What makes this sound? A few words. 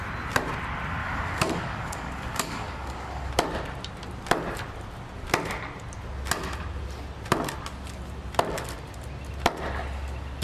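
knife chopping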